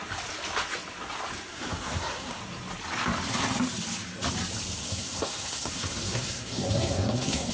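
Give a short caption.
Kitchen tap running steadily into a stainless steel sink while grass is rubbed and rinsed in a plastic basin, with splashing and a few sharp knocks.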